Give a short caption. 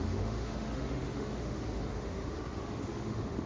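A heavy diesel engine running steadily at a low, even pitch, mixed with outdoor site noise.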